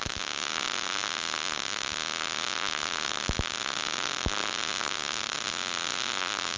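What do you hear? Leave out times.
Short-circuit MIG welding arc running steadily with a fine, even frying crackle, with a few sharper pops. It is a vertical-up fill pass run at lowered voltage and wire feed speed to cool the weld pool.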